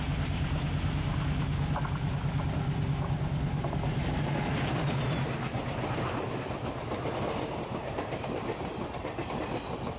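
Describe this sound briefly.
WDM-3A diesel locomotive approaching with the steady low rumble of its ALCO 251 V16 engine growing louder.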